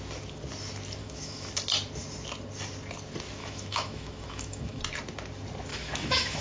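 A man chewing a mouthful of burger with his mouth closed: soft, wet mouth clicks and smacks, with sharper ones about one and a half seconds in, about three and a half seconds in, and several close together near the end.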